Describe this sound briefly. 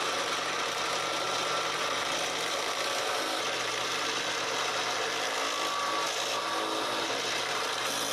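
Benchtop drill press running with a steady motor hum, its bit boring holes into a clamped wooden block.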